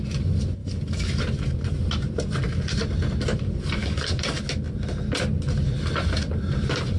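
Paper and sticker sheets being handled and shuffled: a string of crinkles, rustles and small clicks, over a steady low hum.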